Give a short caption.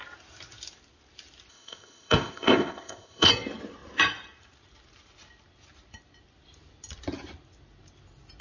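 Knife chopping arugula on a wooden cutting board.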